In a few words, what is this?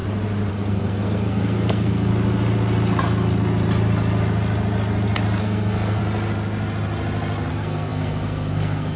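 vehicle engine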